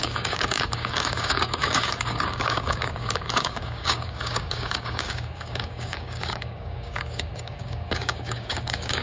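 Clear plastic sticker packets and paper scraps crinkling and crackling as they are sorted through by hand. The crackles are busy at first, thin out in the middle and pick up again near the end, over a faint steady low hum.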